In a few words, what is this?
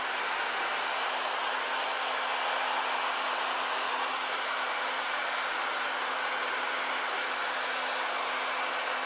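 hot-air dryer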